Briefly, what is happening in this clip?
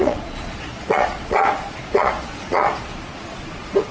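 A dog barking.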